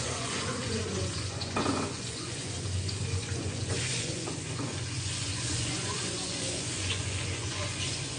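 Whole boiled eggs, slit and coated in turmeric and masala, sizzling as they fry in hot oil in a nonstick pan, the sizzle flaring louder a couple of times as more eggs are laid in.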